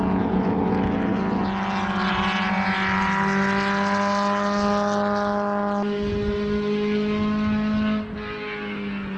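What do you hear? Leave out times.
Škoda 130 LR race car's four-cylinder engine driven hard on the circuit, its pitch climbing and stepping as it goes up and down through the gears.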